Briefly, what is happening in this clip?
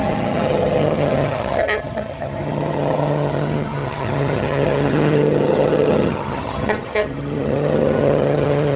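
Freightliner Argosy's 620 Cummins diesel through an 8-inch straight-pipe single stack, loud and working up through the gears as the truck pulls away. The note swells and drops back at each shift, with two brief sharp cracks near the first shifts.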